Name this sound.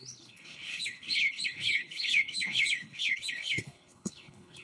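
bird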